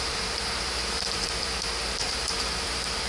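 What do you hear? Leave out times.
A dozen or so scattered clicks from a computer keyboard, irregular and spread out.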